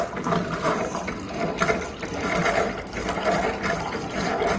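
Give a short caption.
Keurig single-serve brewer dispensing a thin stream of hot liquid into a mug: a steady trickling and splashing as the cup fills.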